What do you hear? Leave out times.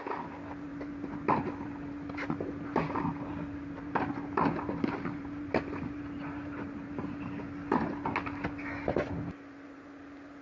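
Tennis rally.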